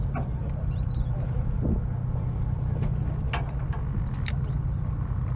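Charter fishing boat's engine running with a steady low drone, with a few short sharp clicks over it.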